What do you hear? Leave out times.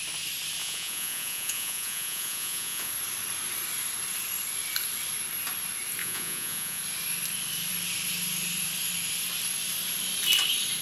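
Steady outdoor background hiss with a few light clicks scattered through it.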